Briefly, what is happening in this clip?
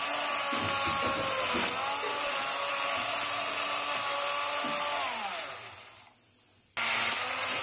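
Electric hand blender running in a steel pot, pureeing thick boiled raw-mango pulp with sugar and spices. Its motor pitch sags and recovers again and again as the blade bogs down in the pulp.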